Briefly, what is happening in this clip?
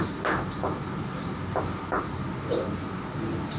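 Chalk on a blackboard as a few letters are written.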